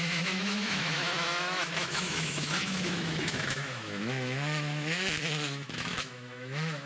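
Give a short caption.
Rally car engine revving hard, its pitch rising and falling over and over through gear changes as it slides on a loose gravel and dirt stage.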